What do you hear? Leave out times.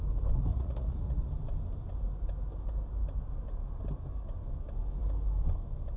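A car driving.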